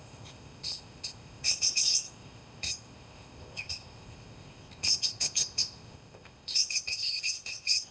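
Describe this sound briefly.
Lovebirds chirping.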